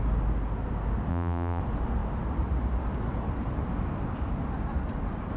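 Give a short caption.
Steady city road traffic: a dense rumble of cars and other vehicles passing on a busy road.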